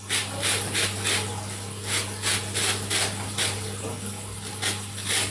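An orange being zested on a metal hand grater: a run of short rasping strokes, roughly two a second and somewhat irregular, as the peel is scraped across the grater's teeth.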